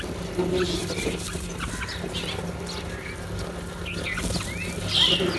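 Bulbuls, mynas and house crows feeding together and calling: a scatter of short chirps and squeaky calls, with a louder call about five seconds in.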